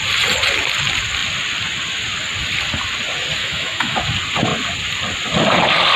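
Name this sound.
water splashing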